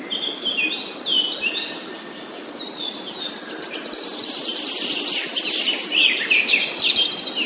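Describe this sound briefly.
Songbirds singing, a dense chorus of quick, overlapping chirps and short whistled notes.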